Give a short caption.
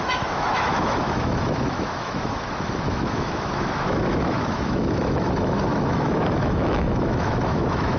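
City road traffic: car engines and tyre noise running steadily, heard from the roadside at a crossing.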